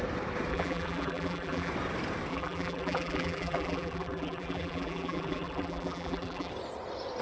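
Heritage train of wooden passenger carriages rolling slowly past, the wheels giving a steady rumble on the rails that eases off toward the end.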